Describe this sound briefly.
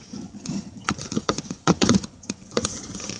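Irregular knocks and clicks of a paddle and gear being handled in a kayak.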